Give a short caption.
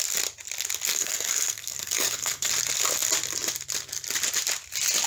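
Clear plastic packaging, a bag of diamond-painting drill strips, crinkling and rustling as it is handled, in irregular crackly bursts.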